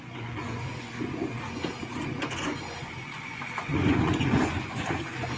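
JCB 3DX backhoe loader's diesel engine running steadily as the machine works in mud, with a faint high steady whine over it. It grows louder for about a second around three and a half seconds in.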